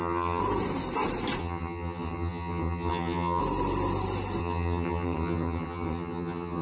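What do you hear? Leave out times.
JCB 3DX backhoe loader's diesel engine running as the machine works soil.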